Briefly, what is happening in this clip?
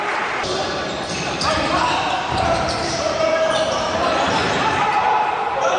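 A handball bouncing on a wooden sports-hall floor amid players' shouts and calls, all echoing in the large hall.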